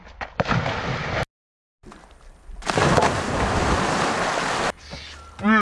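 A splash as a person jumps feet-first into a swimming pool, a short noisy burst about half a second in. After a brief gap, a louder, steady rushing noise lasts about two seconds.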